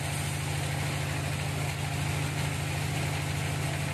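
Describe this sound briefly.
Band sawmill running steadily as its blade saws a slab off a log: a loud, even machine hum with no pauses.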